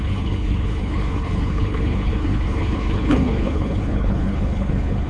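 Motorcycle engine idling steadily, with one sharp click about three seconds in.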